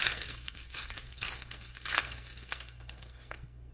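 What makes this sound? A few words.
foil wrapper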